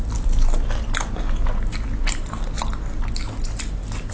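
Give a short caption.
Close-miked eating: a woman chewing and biting mouthfuls of curd rice and fried vegetables eaten by hand, with irregular mouth clicks and occasional crunches, louder in stretches.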